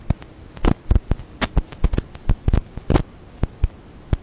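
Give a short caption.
Crackling static on the audio track of Skyzone Cobra X FPV goggles recording an analog drone video feed.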